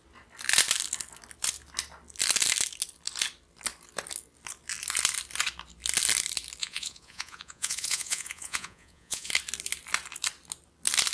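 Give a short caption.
Dried clay shaped as a bread bun being squeezed and torn apart by hand: its crust and fluffy white inside crack with crisp crackling and tearing. A few spaced cracks come first.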